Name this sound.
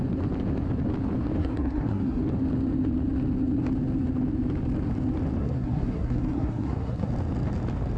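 motorcycle engine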